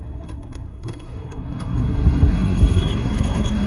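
Car cabin with the engine running and a steady low rumble, plus a few faint clicks of the climate-control dial being turned. About two seconds in, a louder low rumble starts, and faint rapid high beeps come near the end.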